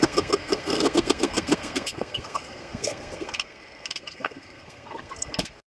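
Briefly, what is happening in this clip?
Quick repeated rasping strokes of a thin hand blade scraping and cutting in a slot in an MDF board.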